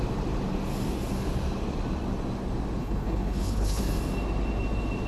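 Hong Kong Light Rail train moving along the platform, its motors humming and wheels rumbling on the track. About three and a half seconds in, a thin, steady wheel squeal comes in and holds.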